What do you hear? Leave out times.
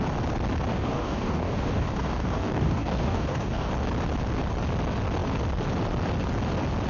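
Great Lakes biplane's propeller engine running steadily, heard very loud and close, near overloading the microphone.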